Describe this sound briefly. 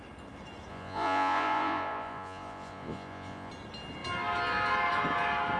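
Diesel freight locomotive's multi-chime air horn sounding a series of blasts, short and long.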